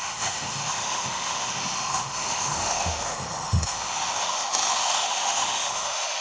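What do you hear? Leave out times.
Small battery-powered toy motors and plastic gears whirring steadily, with a few sharp clicks.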